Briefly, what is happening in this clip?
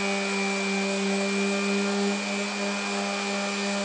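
Quick rhythmic rubbing strokes by hand on a small steel rack.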